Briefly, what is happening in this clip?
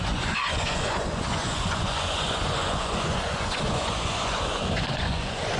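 Continuous rushing and scraping of snow under a climber glissading seated down a steep snow slope in crampons, with wind buffeting the microphone.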